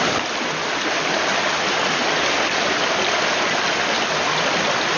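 Small rocky stream running over stones in a shallow riffle: a steady, even rush of water.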